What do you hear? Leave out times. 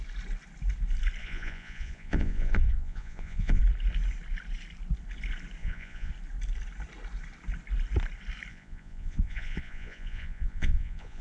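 Kayak paddling.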